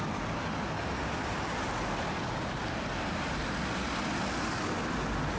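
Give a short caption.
Urban road traffic: cars and vans driving past, engines running and tyres on the road.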